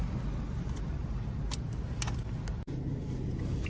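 Low, steady rumble of a car idling, heard inside the cabin, with a few light clicks.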